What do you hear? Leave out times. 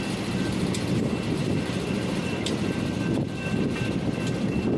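Loaded ballast hopper cars of a rock train rolling past, a steady rumble of wheels on rail with a few sharp clicks from the wheels.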